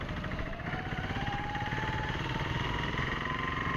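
A motor vehicle engine running with a rapid throb amid road traffic, its whine rising steadily in pitch as the vehicle gathers speed.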